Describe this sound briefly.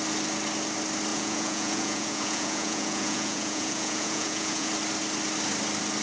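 Plastic crusher (granulator) running, its 37 kW electric motor and cutter rotor giving a loud, steady hum and whir.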